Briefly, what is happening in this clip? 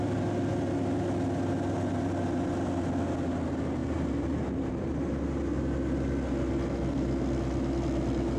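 Universal Hovercraft UH26S engine and caged propeller running steadily under way, heard from aboard the craft.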